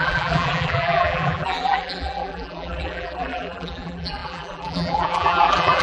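Basketball dribbled on a hardwood gym floor, with players' and spectators' voices; the crowd grows louder near the end.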